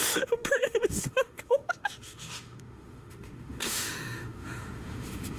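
Short breathy vocal sounds from a person for about two seconds, then a sudden rustle just before four seconds in and a low steady noise that slowly grows louder.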